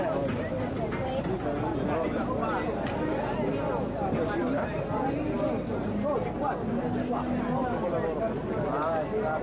Roma, Porta Portese, sunday market
Sunday market at Porta Portese is basically divided into two sections that strech along two diverging streets. On the first, on Via Portuense, mainly new non-cotton clothes and other plastic products of ecologically doubtful origin are on offer. On the second, on Via degli Orti di Trastevere, there are wooden frames with and without faded photographs, rusty candelabres, and vestimentary leftovers of by-gone eras to be found. The recording was made on the first.